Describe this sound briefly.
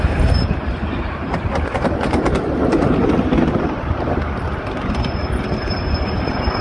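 3-foot gauge steam train with its open passenger cars rolling by on the rails.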